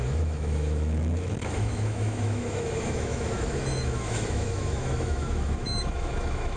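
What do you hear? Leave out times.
Heavy truck's diesel engine heard from inside the cab, running hard and revving up and down as the truck is driven around in drifts. A few short sharp sounds cut through, and a faint high beep repeats regularly throughout.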